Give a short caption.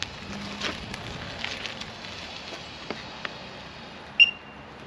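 Scattered light clicks and knocks of a rider stepping onto a Veteran Sherman S electric unicycle and shifting his weight on its pedals and leg pads.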